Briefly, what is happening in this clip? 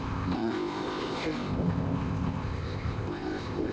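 Dirt bike engine revving hard and falling back again and again as it is ridden round a motocross track, heard from on the bike.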